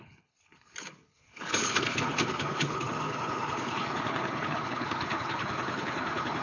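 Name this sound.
boat engine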